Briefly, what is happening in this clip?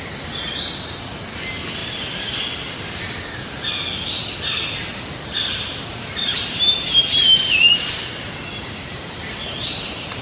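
Woodland ambience of several songbirds calling and singing: repeated short high chirps and warbling, falling phrases, over a faint steady high tone, with a few sharp clicks.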